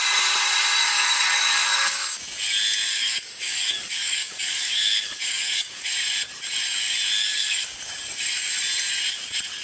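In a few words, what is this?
bandsaw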